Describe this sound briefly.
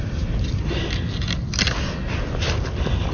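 Crackly rustling and scraping close to the microphone, in short bursts over a steady low rumble, as fishing gear is handled at the water's edge.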